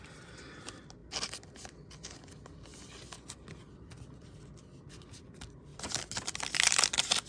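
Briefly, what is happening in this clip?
Light clicks of cards being handled.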